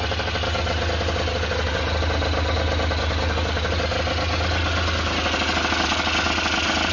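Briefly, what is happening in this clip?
Honda NS250F's two-stroke V-twin engine running at a steady, rattly idle, started for the first time in a long while after work on its overflowing carburetors.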